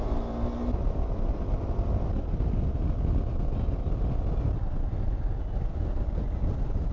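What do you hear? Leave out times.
KTM 390 Adventure's single-cylinder engine running on the move under heavy wind rush on the microphone.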